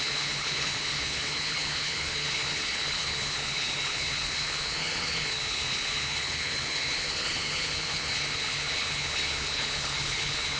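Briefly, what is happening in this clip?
Syma X5UC toy quadcopter's four brushed motors and propellers in flight, heard up close from a camera strapped to its body: a loud, steady high whine over a hiss of prop wash.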